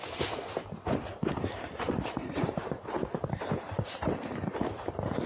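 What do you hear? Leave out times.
Boots crunching through snow at a walking pace.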